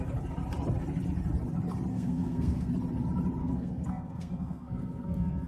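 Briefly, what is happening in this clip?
A boat engine running steadily under way, heard from the deck.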